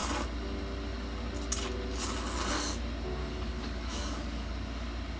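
Noodles of spicy instant ramen soup being slurped in with chopsticks: four short slurps, the longest about two and a half seconds in, over a steady low hum.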